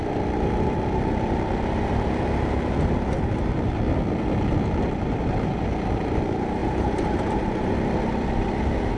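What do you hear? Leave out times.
Sodi kart's engine running hard under racing, heard from the driver's seat, its note rising and falling a little through the corners.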